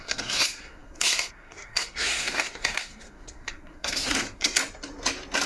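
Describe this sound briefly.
Irregular clicks and clunks from a Pioneer car CD/cassette head unit as its front-panel buttons are pressed and a cassette tape is handled in and pushed into the tape slot.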